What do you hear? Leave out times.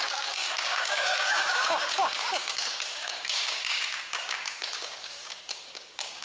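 A small group of people clapping hands.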